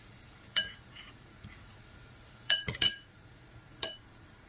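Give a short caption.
A metal spoon clinking against a ceramic bowl while flour is spooned over croquettes.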